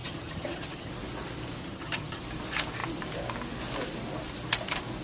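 Small scissors snipping through taped paper strips: a handful of faint, sharp snips spaced well apart against near silence.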